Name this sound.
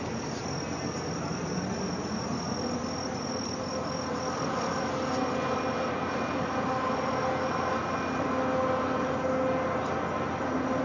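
insects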